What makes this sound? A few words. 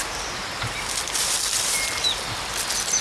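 river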